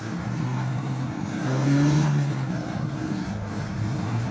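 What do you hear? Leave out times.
Small quad bike's engine running and revving as it is ridden back and forth.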